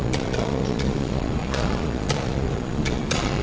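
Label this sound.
chess pieces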